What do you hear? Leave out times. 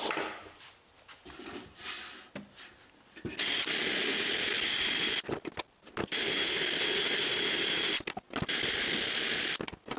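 Steel ammo can being handled, with irregular metallic clatter and scraping.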